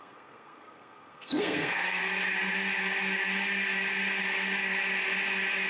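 JTC countertop blender switched on about one and a half seconds in, spinning up quickly and then running at a steady high speed as it purées corn kernels with water into corn milk. It starts to wind down at the very end.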